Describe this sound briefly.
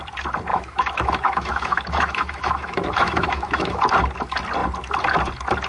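Water splashing and rushing against the hull of a sailboat under way, an uneven, continuous wash.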